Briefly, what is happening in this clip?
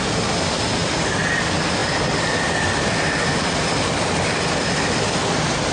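Steady rush of water running over rocks in a small landscaped stream, with faint high, drawn-out whistles coming and going on top.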